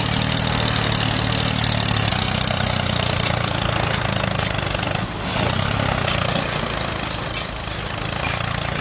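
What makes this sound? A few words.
toy tractor motor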